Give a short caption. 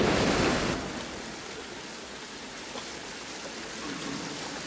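Flamethrower blast.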